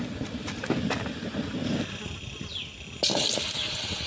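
A metal fork clicks and scrapes lightly on a foil plate as chopped food is mixed. About three seconds in, a much louder steady hiss starts suddenly: oil sizzling in an iron kadhai over a wood fire.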